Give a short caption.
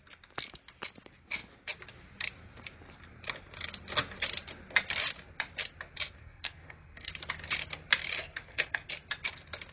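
Hand ratchet wrench clicking in quick runs as a 10 mm bolt holding the brake line to the motorcycle frame is turned out.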